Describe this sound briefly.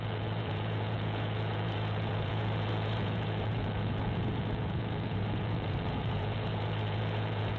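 Farmall tractor engine running steadily while the tractor travels down the road, heard from the seat just behind its upright exhaust stack: an even, unbroken low drone.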